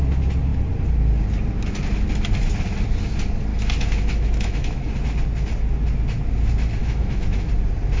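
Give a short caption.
Cabin noise inside a moving bus: a steady, loud low rumble of engine and tyres on the road.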